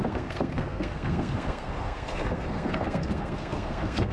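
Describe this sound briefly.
Choppy waves splashing and slapping against a plastic pedal-drive kayak's hull, with wind buffeting the microphone in a steady low rumble. Scattered short knocks and clicks come from the pedal drive being worked by hand.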